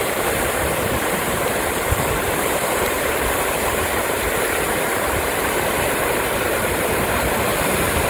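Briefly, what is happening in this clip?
A flood-swollen river rushing fast along a concrete levee bank.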